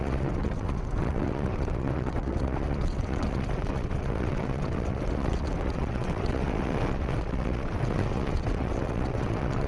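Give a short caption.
Steady, loud low rumble of wind buffeting the microphone of a camera on a bicycle riding along a paved path.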